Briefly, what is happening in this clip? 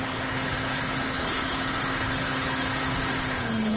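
Brushless NTM 2836 1200kv outrunner motor spinning a 10x5 APC propeller on a flying wing in flight.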